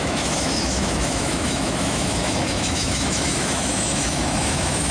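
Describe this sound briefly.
Freight train of autorack cars rolling past on a curve: a steady rumble of steel wheels on rail, with high wheel-flange squeals coming and going as the wheels grind through the curve.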